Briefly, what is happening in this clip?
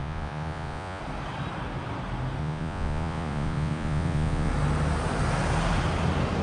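Street traffic: a motor vehicle passes.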